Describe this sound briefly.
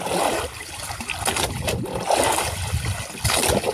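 Sea water lapping and splashing against the hull of a small wooden boat.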